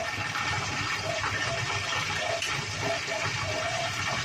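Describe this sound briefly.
Tilapia deep-frying in hot oil in a lidded wok: a steady sizzle with a couple of sharp pops of spattering oil.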